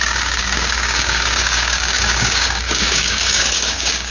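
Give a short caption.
Plastic Thomas & Friends toy trains and toy pieces clattering and rattling in irregular bursts of knocks and clicks.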